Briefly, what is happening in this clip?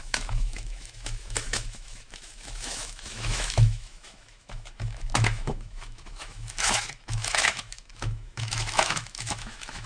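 Foil hockey card packs being torn open and their wrappers crinkling, in irregular bursts of rustling.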